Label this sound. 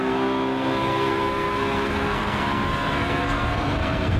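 outboard motor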